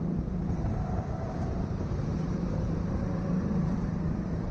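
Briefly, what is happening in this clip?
Kart engine heard from on board at racing speed, its pitch rising and falling as the kart speeds up and slows for corners.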